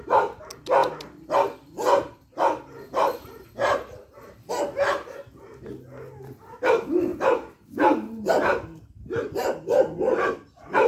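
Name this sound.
dog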